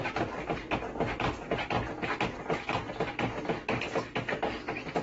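Spatula stirring a cornstarch-and-warm-water mixture in a plastic pot, faintly knocking and scraping against the sides in quick irregular taps, several a second.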